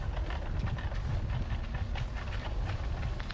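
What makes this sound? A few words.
wind noise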